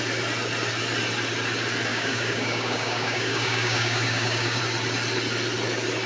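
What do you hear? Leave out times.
Electric stone flour mill (atta chakki) running, a loud steady machine hum over a rushing grinding noise.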